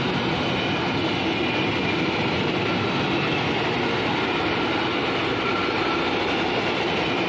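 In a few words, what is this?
train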